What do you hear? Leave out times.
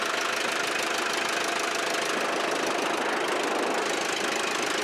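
1955 International TD6 crawler's four-cylinder diesel engine running steadily, first with a deep low rumble while the crawler moves.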